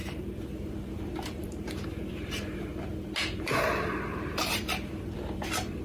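Light clicks and taps of hard plastic as a small handle is pressed into the tailgate of a WPL C24 RC truck's plastic body. The clicks are scattered, and the two loudest come about three and three and a half seconds in.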